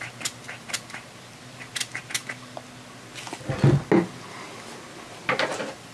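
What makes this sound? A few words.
spray bottle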